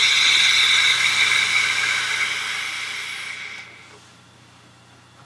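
Long draw on a Vapeston Maganus DVC sub-ohm tank with a 0.2 ohm dual coil at 50 watts: air hissing through its wide-open airflow, with a faint whistle, tapering off and stopping about four seconds in.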